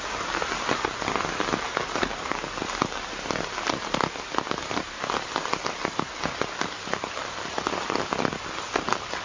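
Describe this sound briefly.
Steady heavy rain, with a dense patter of individual drops striking close at hand, unbroken throughout.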